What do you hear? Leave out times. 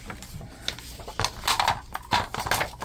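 Paper being cut and handled.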